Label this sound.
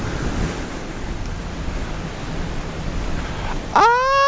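wind noise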